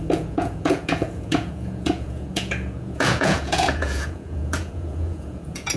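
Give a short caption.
Butter being worked out of a plastic bag into a mixing bowl: a string of irregular sharp taps and clicks.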